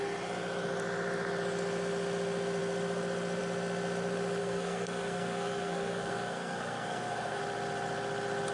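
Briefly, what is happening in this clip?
Bobcat T300 compact track loader's diesel engine running steadily at a fairly even pitch while the machine carries a car on its forks.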